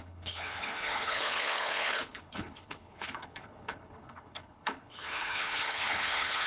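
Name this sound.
cordless drill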